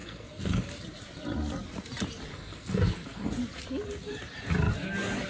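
Pigs grunting: several short, low grunts about a second apart.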